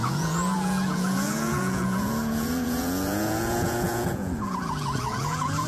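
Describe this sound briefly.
Drift cars sliding sideways, engines revved hard, their pitch climbing and dropping sharply over and over, with tyres squealing on the skid pad.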